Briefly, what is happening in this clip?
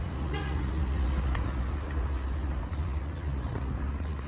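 Stray kittens meowing, a few short calls, over a steady low rumble of street traffic.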